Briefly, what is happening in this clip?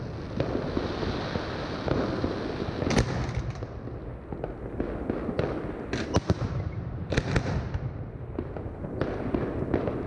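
Aerial fireworks display: a rapid, irregular barrage of sharp bangs as shells burst overhead, over a continuous deep rumble.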